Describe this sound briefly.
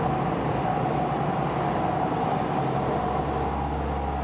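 John Deere combine harvester running while harvesting wheat.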